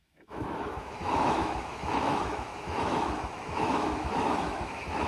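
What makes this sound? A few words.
train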